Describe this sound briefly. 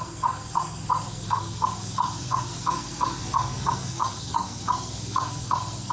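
Eastern chipmunk calling.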